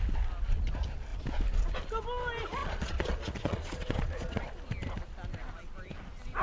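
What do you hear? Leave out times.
A horse galloping cross-country, its hooves drumming on the ground.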